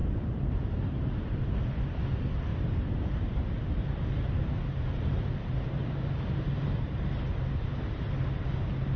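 Wind buffeting the microphone and water washing around a small motorboat's hull, over a constant low engine drone.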